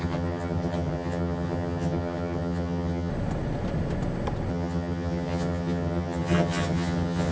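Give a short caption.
Steady low rumble of wind and a motor vehicle heard from inside the car, with scattered taps of raindrops hitting the vehicle.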